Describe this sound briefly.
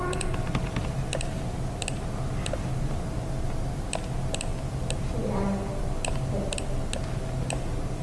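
Typing on a laptop keyboard: faint, irregular key clicks.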